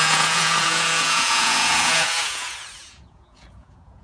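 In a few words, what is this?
oscillating tool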